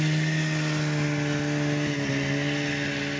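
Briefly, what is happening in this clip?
2012 Polaris Pro-RMK 800 snowmobile's two-stroke twin engine revving as the sled spins a donut in deep powder snow.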